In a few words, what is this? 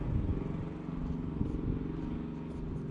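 generator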